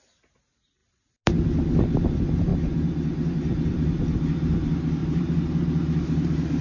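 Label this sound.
car engine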